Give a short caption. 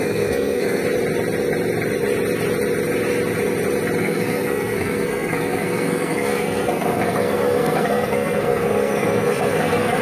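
Fire truck engine running steadily, an unbroken drone with faint voices around it.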